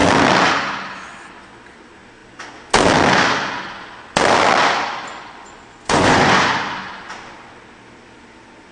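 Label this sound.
revolver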